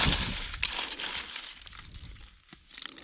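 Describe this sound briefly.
Dry leaf litter crunching and rustling as gloved hands dig out wild mushroom buttons and a knife trims their stems.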